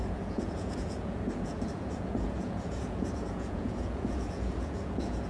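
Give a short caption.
Marker pen writing on a whiteboard: a continuous run of short strokes and small taps as words are written out.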